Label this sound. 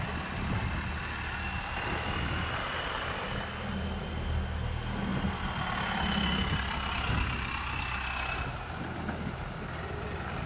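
boat engine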